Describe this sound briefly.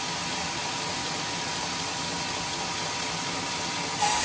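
Homemade band sawmill running steadily, its blade ripping a squared teak beam lengthwise.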